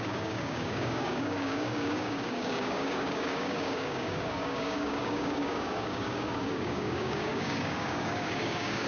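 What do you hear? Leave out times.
Dirt-track Modified race cars' V8 engines running hard around the oval, several at once, their pitch rising and falling continuously as cars pass and lift and accelerate through the turns.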